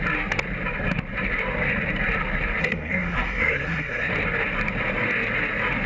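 Off-road buggy's engine running as it crawls over rough, rocky ground, heard from an onboard camera, with a few knocks from the chassis.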